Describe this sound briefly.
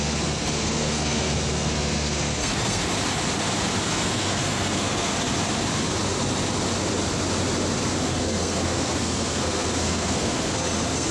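Loud, steady cabin noise of a light single-engine propeller aircraft in flight: engine and propeller running with wind rushing past.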